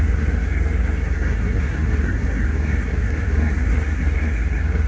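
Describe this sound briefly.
1989 Yamaha Phazer snowmobile's two-stroke engine running steadily under way, with a steady high whine over a deep rumble.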